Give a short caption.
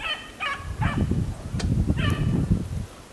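A beagle baying as it runs a rabbit's track alone.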